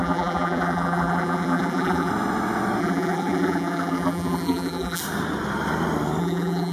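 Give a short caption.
Heavy truck diesel engines, Scania V8s among them, running and driving past one after another.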